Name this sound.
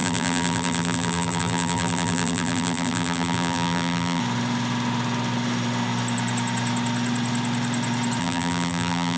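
milling machine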